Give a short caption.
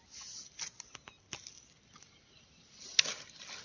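Hands rubbing and squeezing thick wet spice paste onto small parrot fish in a clay pot.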